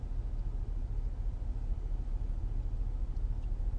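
Steady low rumble of a 2016 GMC Yukon Denali's 6.2-litre V8 idling, heard from inside the cabin.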